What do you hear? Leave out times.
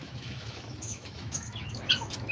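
White pigeons flapping their wings as they come down to grain scattered on a concrete floor, amid scattered light clicks and short high chirps.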